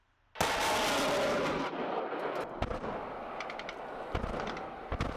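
TOS-1 thermobaric multiple rocket launcher firing a salvo: a sudden loud rushing roar that begins just under half a second in, followed by continuing rumble with several sharp bangs, fading out near the end.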